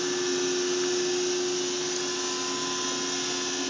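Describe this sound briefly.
Steady hum of an electric machine running.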